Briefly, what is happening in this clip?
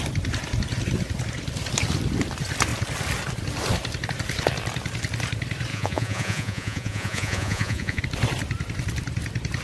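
A small engine running steadily with a fast, even pulse, over occasional rustles, snaps and splashes of water hyacinth being pulled out of shallow water.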